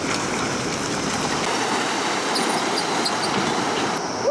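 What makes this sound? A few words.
bicycle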